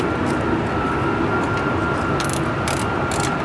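Steady drone of aircraft machinery on a flight line, with a thin high whine running through it. A few light clicks are heard as hand tools are handled at a metal aircraft pod.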